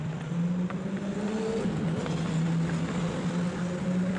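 A motor vehicle's engine running nearby with a steady low hum, amid street traffic.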